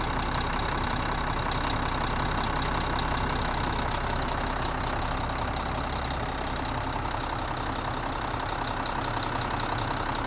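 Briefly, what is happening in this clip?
The diesel engine of a 1999 Mack RD688S truck idling steadily, heard close up in the open engine bay.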